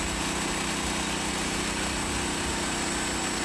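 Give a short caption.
Gasoline engine of a portable bandsaw sawmill running steadily under load as the band blade cuts lengthwise through a pine log.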